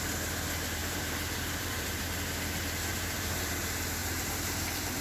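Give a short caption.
Wishavkarma multi-crop thresher running steadily under load as crop is fed in, with a steady low drone beneath the threshing noise.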